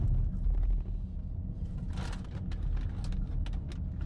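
Car cabin rumble from a moving car, steady and low, with a few faint clicks and a short burst of noise about two seconds in.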